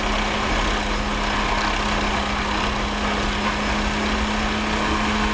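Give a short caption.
MD500C helicopter's turbine and main rotor running steadily as it hovers and sets down on a ship's helideck.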